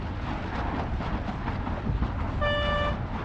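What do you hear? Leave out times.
Wind buffeting the microphone and water rushing past the hull of a small sailing dinghy under way.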